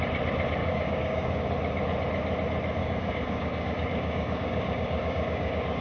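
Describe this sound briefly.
Diesel locomotive engine idling steadily.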